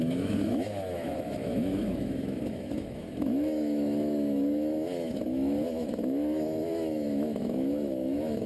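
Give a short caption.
Dirt bike engine revved and eased in repeated bursts of throttle over rough rocky ground.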